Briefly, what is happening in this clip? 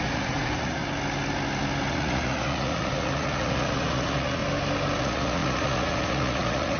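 Two Mahindra tractor diesel engines working hard under load as one tows the other, which is stuck in deep sand.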